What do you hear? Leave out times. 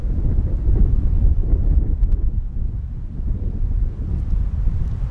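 Wind buffeting the camera microphone: a loud, low rumble that rises and falls in gusts.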